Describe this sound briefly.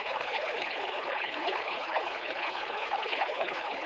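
Shallow stream running fast over rocks: a steady, even babble of flowing water.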